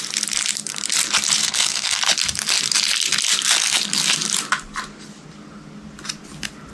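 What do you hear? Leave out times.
Thin plastic packaging bag crinkling and rustling as hands pull it open to free a small charger.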